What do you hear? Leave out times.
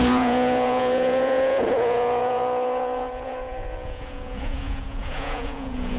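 Hill-climb racing cars driving hard up the course, engines revving high and dropping repeatedly through gear changes.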